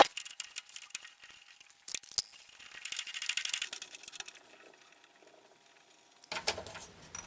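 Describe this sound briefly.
Irregular metallic clicks, clinks and rattles of hand tools worked at a stopped metal lathe.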